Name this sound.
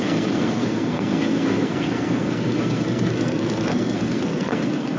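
hum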